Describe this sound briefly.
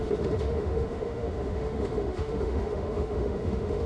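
NYC Subway R211A car with Alstom OptONIX IGBT-VVVF propulsion running at speed: wheels clack over rail joints on top of a steady rumble and drone.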